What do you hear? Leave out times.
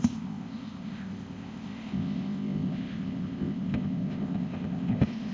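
Dennis Eagle Olympus Elite bin lorry running with a steady engine hum while its rear lift empties wheelie bins.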